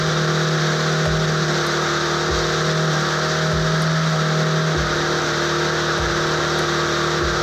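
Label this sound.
lawn mower engine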